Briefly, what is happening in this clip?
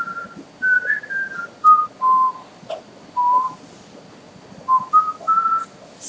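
A person whistling a tune.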